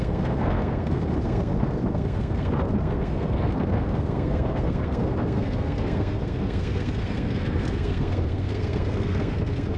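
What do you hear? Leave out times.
Motorcycle engine running steadily while riding, with a deep wind rumble on the helmet-mounted microphone.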